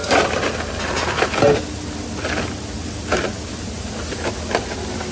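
Metal utensil clinking and scraping against a stainless steel bowl of fries as they are tossed and scooped into a paper bag, with paper rustling. About half a dozen sharp clanks, the loudest with a brief ring about one and a half seconds in, over a steady kitchen hum.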